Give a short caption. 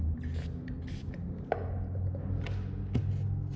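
Hands handling casing trim and glue bottles on a concrete floor: scattered clicks, taps and rubbing.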